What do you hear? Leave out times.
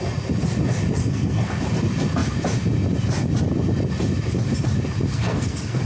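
LHB passenger coach running at speed: a steady rumble and clatter of wheels on the track, with wind rushing past the open door.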